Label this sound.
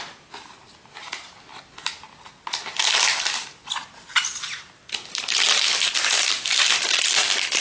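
packaging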